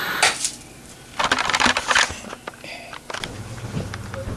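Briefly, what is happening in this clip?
Old Sony Trinitron KV-1214 colour TV hissing with the white-noise static of an empty channel, with a few light clicks.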